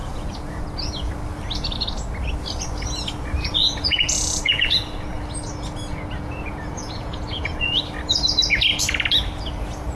Czerwone Maki, Kraków, Poland - massive and microscopic sense-meaning: nightingale
Day 1 of the autoethnographic, collaborative writing project.
województwo małopolskie, Polska, 18 May 2020